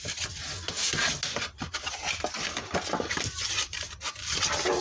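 Cardstock being folded along its score lines and creased with a bone folder: paper rubbing and scraping under the folder, with scattered short clicks and crinkles as the flaps are pressed down.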